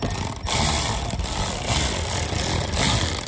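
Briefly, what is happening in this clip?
Cordless electric ratchet running in bursts.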